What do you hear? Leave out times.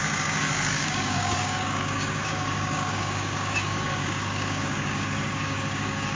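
Tractor engine running steadily under load as it pulls a furrowing implement through the soil.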